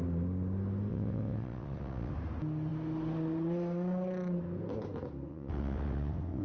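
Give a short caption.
Several cars accelerating away in turn, their engine notes climbing and dropping back with each gear change as they pass by.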